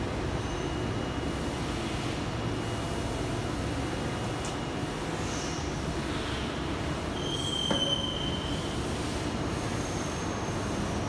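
Factory machinery noise: a steady hiss and rumble with high-pitched squeals and whistles coming and going, the loudest about seven and a half seconds in.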